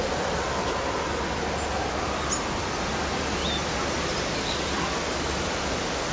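Steady outdoor background noise with a low rumble, and a few short, faint bird chirps scattered through it.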